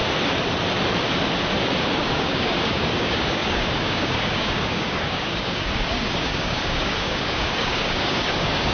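Steady wind and choppy ocean surf, a dense continuous rush heavy in the low end, with wind blowing across the microphone.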